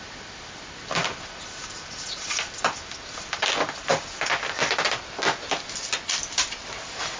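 A cat's claws scratching and scrabbling at sofa upholstery: irregular quick scratchy clicks and scrapes, starting about half a second in and thickening toward the end.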